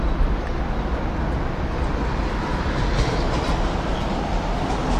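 Steady low rumble of expressway traffic crossing the Ōnaruto Bridge's steel deck overhead, with a few light clicks about three seconds in.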